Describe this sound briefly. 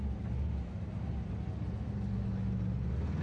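Motor vehicle engine running with a low rumble.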